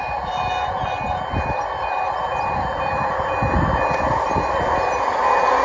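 Level crossing warning alarm beeping in a steady repeating two-tone pattern as a train approaches, its rumble growing steadily louder and gradually swamping the alarm.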